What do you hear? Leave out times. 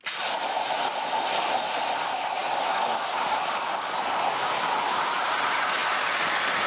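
Hypertherm Powermax 1250 plasma cutter at 80 amps.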